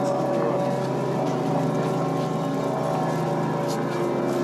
Dzerginsk, near Nikolo-Ugreshsky Monastery, St. Nicholas the Miracle-Worker day, Bellls chime